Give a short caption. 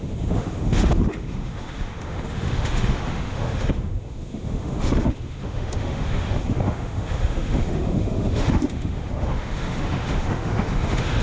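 Wind rushing over the camera microphone of a downhill mountain bike at speed, over a steady rumble of knobby tyres on a dirt and gravel trail, with repeated sharp knocks and rattles as the bike hits bumps.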